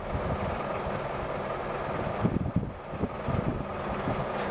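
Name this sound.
diesel engine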